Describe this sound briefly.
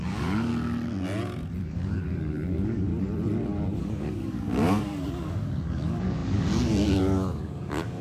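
Motocross bikes racing on a dirt track, engines revving up and falling off again and again as riders hit the throttle for jumps and corners. Several bikes swell louder as they pass, one after another.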